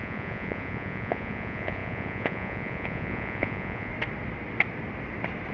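Footsteps climbing stone steps and then crossing stone paving: a sharp click about every 0.6 seconds at a walking pace, over steady outdoor background noise.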